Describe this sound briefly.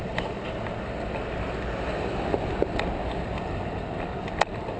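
Ride noise from a bicycle-mounted action camera: tyres rolling on pavement with a steady rumble and frequent small clicks and rattles over bumps, with motor traffic passing alongside.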